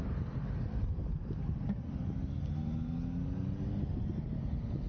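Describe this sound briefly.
Heavy wind buffeting on the microphone from riding downhill at speed.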